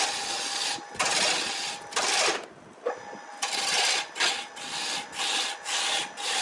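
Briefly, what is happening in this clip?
Wood lathe spinning a thick wooden cylinder while a hand-held turning tool cuts into it: a loud scraping, hissing cut broken by many brief gaps.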